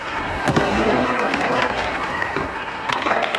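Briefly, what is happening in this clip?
Ice hockey practice on the rink: skate blades scraping the ice under a steady noise of play, with frequent sharp cracks of sticks striking pucks and pucks hitting the boards and the net. Voices call out now and then.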